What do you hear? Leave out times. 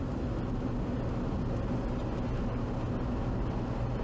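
Steady noise of a vehicle driving through a snowstorm: a low engine hum under road and wind noise. Its character changes abruptly several times.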